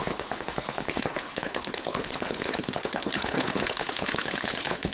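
Paintball markers firing rapid strings of shots, many pops a second without a break.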